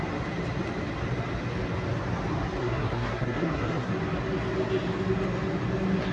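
A steady low mechanical hum with a few held tones, slowly growing louder.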